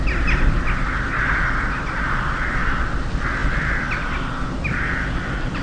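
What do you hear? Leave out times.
A flock of crows cawing, many harsh calls overlapping without pause, over a low, gusty rumble of wind on the microphone.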